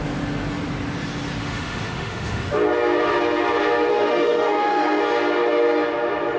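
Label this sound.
train horn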